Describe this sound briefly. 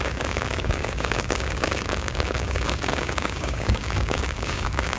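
Steady rain pattering, heard as an even hiss of many fine drops, over a low rumble.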